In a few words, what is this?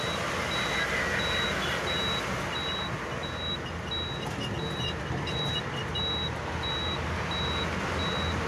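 vehicle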